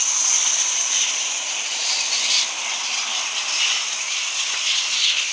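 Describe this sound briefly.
Massed flying foxes (fruit bats) calling as a huge colony flies out: a dense, continuous chatter of high squeaks and screeches blending into a steady high hiss, with a few louder individual calls standing out.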